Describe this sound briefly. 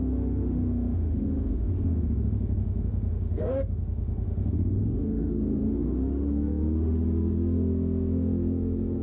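Polaris RZR side-by-side engine running under way, its revs rising and falling with the throttle.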